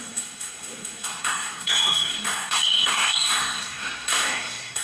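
Table tennis rally: the ball clicks sharply off the bats and the table, loudest about two seconds in and again around three and four seconds. Under it runs a faint, even ticking of about three clicks a second.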